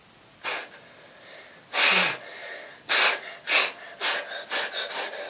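A person huffing short, sharp breaths out through the nose with the lips pressed shut: one louder huff with a brief grunt about one and a half seconds in, then a run of quicker puffs about two a second.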